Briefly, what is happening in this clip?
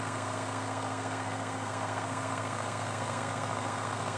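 Microwave oven fan motor running on power fed through a bench transformer: a steady electrical hum with many overtones.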